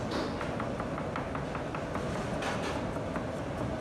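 A gloved hand mixing thick flour paste in a small bowl: a quick run of wet clicks and slaps, about five a second for a couple of seconds, then sparser, over a steady low rumble.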